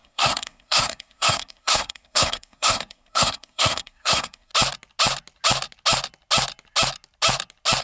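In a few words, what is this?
BB rifle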